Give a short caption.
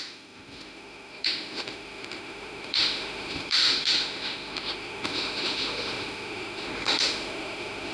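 Sharp plastic clicks and snaps, about eight at irregular intervals, as the stiff back casing of a Xiaomi Redmi 5A is pried open by fingernail.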